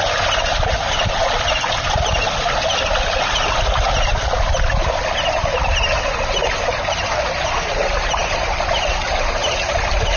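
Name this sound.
outdoor ambience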